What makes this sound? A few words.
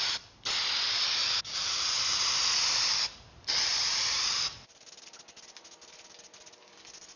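spray can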